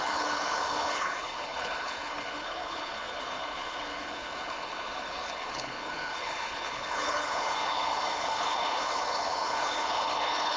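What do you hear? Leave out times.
Hand-held heat gun blowing with a steady hum and hiss, heating vinyl wrap film to soften it so it can be worked around the edges.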